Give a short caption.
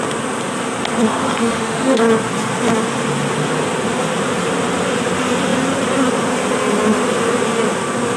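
Honey bees buzzing in a steady hum around opened hive boxes, from a defensive, aggressive colony.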